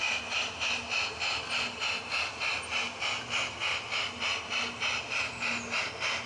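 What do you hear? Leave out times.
Steam-locomotive chuffing from a battery-powered model narrow-gauge saddle-tank locomotive, a simulated steam sound.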